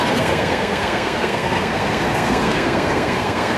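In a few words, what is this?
train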